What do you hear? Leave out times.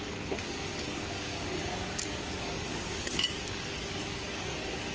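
Steel rod clinking against the metal of a Toyota Land Cruiser front hub.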